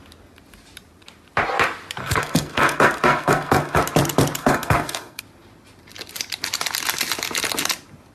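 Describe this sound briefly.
Parchment baking paper crinkling and rustling as it is pulled up and peeled away from a freshly baked chocolate loaf in its metal loaf tin.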